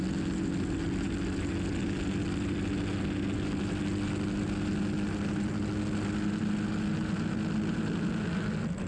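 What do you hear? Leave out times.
Motorcycle engine running steadily at highway cruising speed under wind and road noise.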